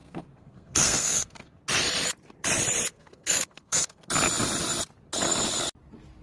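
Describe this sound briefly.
Cordless DeWalt drill boring into a wooden board in about twenty short trigger bursts, each with a high motor whine and the bit chewing through wood. The bursts come in clusters as the hole is widened step by step with a larger bit.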